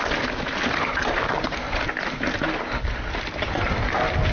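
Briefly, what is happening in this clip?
Mountain bike riding down a rocky dirt trail: tyres rolling over dirt and rock, with frequent sharp clicks and rattles from the bike over the bumps. Wind buffets the camera microphone in gusts, as a low rumble that rises and falls.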